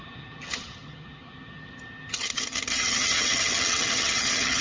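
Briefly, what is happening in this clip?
Shop background with a faint steady tone and one click.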